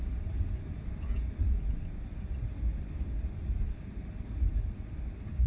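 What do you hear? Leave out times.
Jet airliner's cabin noise while taxiing: a low, uneven rumble of engines and rolling wheels, with a few louder swells.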